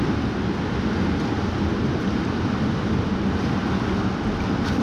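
Pool water splashing and rushing as a swimmer swims freestyle toward the wall, with water washing in the gutter close to the microphone: a steady wash of water noise.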